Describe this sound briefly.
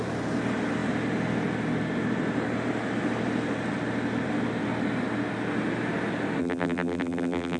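A motorboat under way: the steady drone of its engine under the rush of the churning wake.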